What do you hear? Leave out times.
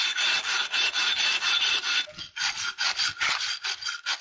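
Hand wire brush scrubbing rust off an old cast-iron block plane and its parts, in rapid back-and-forth strokes.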